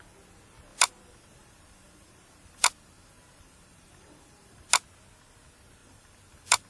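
Four single computer mouse clicks a couple of seconds apart, with near silence between.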